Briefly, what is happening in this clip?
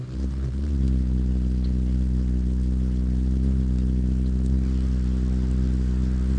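Male ruby-throated hummingbird's wings humming as it hovers at a feeder close to the microphone.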